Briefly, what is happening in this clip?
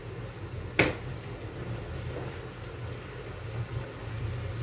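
Metal cooking spoon against a frying pan.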